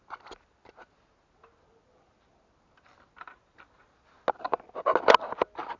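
Light scattered clicks of hand tools being handled, then, about four and a half seconds in, a burst of sharp metallic clinks and clatter lasting around a second and a half.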